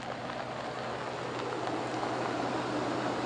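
Pickup truck approaching on a dirt road, its engine hum and tyre noise growing steadily louder as it nears.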